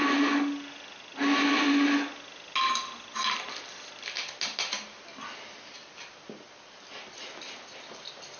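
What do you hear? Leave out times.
Glass jar pulse jet being handled and readied for a run.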